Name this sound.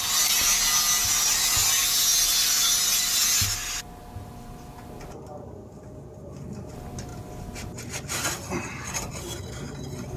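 angle grinder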